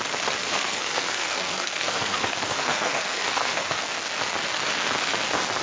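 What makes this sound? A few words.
firecrackers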